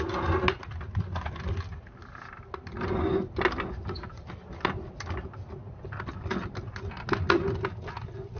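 Arcan hydraulic floor jack being worked under a car to lift it: irregular metallic clicks and short creaks from the handle and lifting arm.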